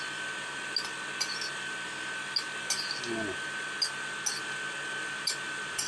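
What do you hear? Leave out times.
Metal spoon clinking and tapping against a glazed ceramic bowl while cut strawberries and raspberries are stirred in it: about a dozen light, irregular clicks. A faint steady high hum runs underneath.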